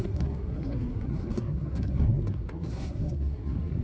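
Steady low engine and road rumble heard inside the cabin of a moving Ford Verona with a Volkswagen AP four-cylinder engine, with a few faint light clicks.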